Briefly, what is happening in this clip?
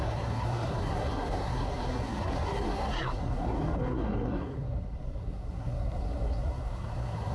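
Mondial Turbine fairground ride in motion, heard from on board.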